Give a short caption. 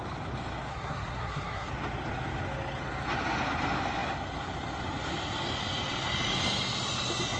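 A semi truck's horn blows.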